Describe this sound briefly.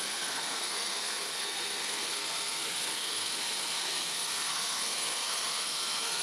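Tour helicopter's turbine engine and rotor running on the landing pad, heard from inside the cabin: a steady turbine whine over rushing noise.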